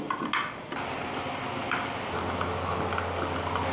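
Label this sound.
spray can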